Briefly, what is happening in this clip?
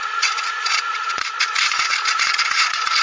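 Small objects clattering and scraping as they are handled, many light clicks over a faint steady high tone.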